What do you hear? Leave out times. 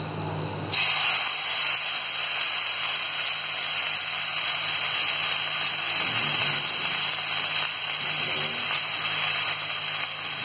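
Boneless leg of lamb searing in a hot ridged grill pan.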